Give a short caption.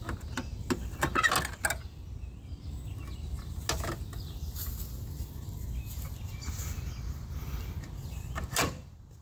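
Outdoor background noise: a steady low rumble.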